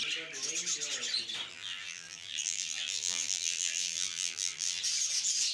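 A crowded flock of caged budgerigars chattering and chirping together, a dense high-pitched twittering.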